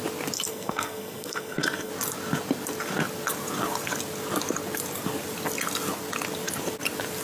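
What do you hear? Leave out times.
Close-miked eating of chocolate ice cream cake: chewing and biting with many short, sharp mouth clicks and crunches, over a faint steady hum.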